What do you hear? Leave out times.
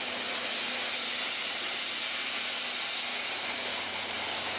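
Ground fountain firework (Broad BDFT047 'Rich Tree' yellow fountain with titanium rain) burning, with a steady loud hiss of spraying sparks.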